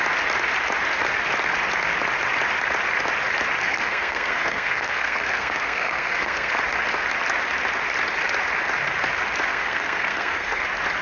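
Large theatre audience applauding steadily: a dense, even patter of many hands clapping.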